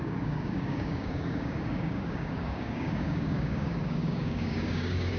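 Road traffic on a busy city street: a steady rumble of car engines and tyres, swelling a little as a vehicle passes closer near the end.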